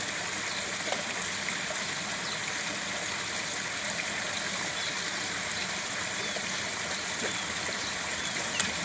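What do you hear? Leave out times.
Steady running and trickling water in a garden koi pond.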